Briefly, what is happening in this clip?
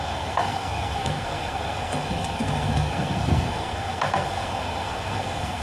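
Seagate BarraCuda ST2000LM015, a 2 TB 2.5-inch 5400 rpm SMR hard drive, spinning with a steady whir while its heads seek in soft, irregular low chatter. Sharp seek clicks stand out.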